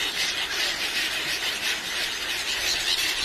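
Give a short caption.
A large flock of gulls calling all at once.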